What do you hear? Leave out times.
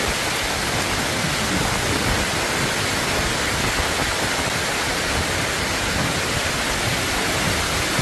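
Steady rushing of a shallow stream's water running over rocks and a low concrete apron.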